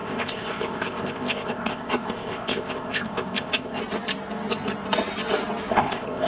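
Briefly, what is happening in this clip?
Close-up eating: wooden chopsticks clicking and scraping against a stainless steel bowl, with chewing, as many short irregular clicks. A steady low hum runs underneath.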